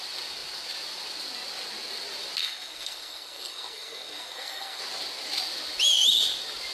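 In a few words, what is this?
whistle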